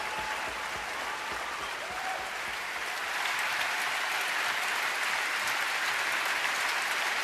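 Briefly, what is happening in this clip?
A large concert-hall audience applauding.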